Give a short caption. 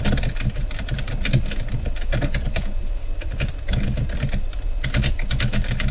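Computer keyboard keys clicking in rapid, steady typing at about 55 words a minute, over a steady low hum.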